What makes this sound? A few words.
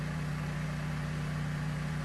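excavator engine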